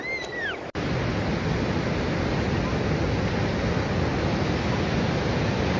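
Surf washing onto a beach: a steady rush of waves that starts abruptly about half a second in. Just before it, a brief high cry rises and falls.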